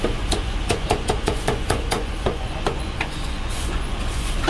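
Chinese cleaver chopping roast pork on a thick wooden chopping block: a quick run of sharp knocks, about four to five a second, over a steady low hum.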